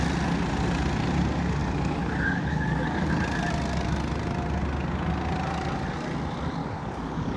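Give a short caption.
Several 270cc racing karts' engines running past the trackside in a steady mechanical drone.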